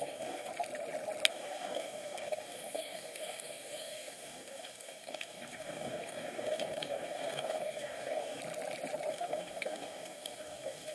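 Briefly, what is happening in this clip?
Underwater sound heard through a camera housing.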